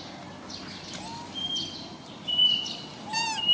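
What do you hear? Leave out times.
Infant long-tailed macaques calling with high-pitched squeals.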